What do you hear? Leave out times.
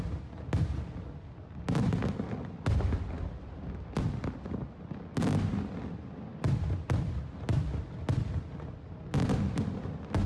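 Daytime aerial fireworks barrage.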